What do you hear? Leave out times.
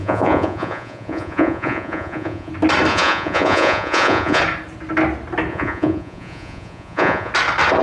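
Pool balls clacking and knocking on a pool table.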